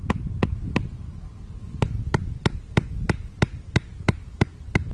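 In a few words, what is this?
hammering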